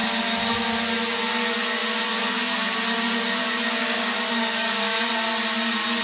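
Small foldable quadcopter drone hovering indoors, its four propellers giving a steady high whine over a rushing hiss. Near the end the pitch dips slightly as the motors slow.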